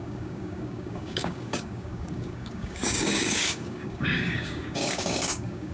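Close-miked eating noises from a man eating baked chicken and spaghetti: a couple of soft mouth clicks, then three short hissing bursts of mouth and breath noise in the second half, the first the loudest.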